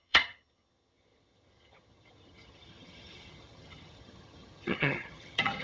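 Two sharp wooden knocks at the start as cut boards are handled and set down, then faint shuffling, and a short vocal sound near the end.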